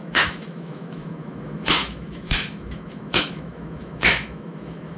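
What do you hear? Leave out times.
Nine sharp clicks or snaps at uneven intervals, each with a brief room echo.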